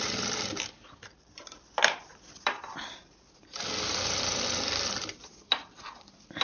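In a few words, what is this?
sewing machine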